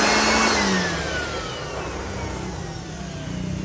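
Yellow DeWalt-branded corded electric hand blower whirring with a high whine that peaks about half a second in, then winds down with a steadily falling pitch as the motor coasts after being switched off.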